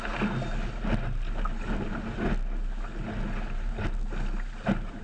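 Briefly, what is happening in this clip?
Water rushing and splashing against the hull of a small sailboat under way through chop, with steady wind buffeting on the microphone and frequent short knocks as the boat slaps into waves.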